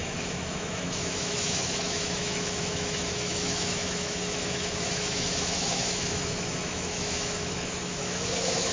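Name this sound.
wood lathe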